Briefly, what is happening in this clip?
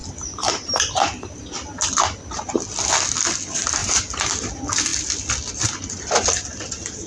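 A person eating: wet chewing with irregular crisp crunches and mouth clicks while biting and chewing puri with chole and a raw green chilli.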